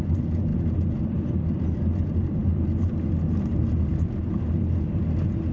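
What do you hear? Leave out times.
Car driving, heard from inside the cabin: a steady low rumble of engine and tyre road noise.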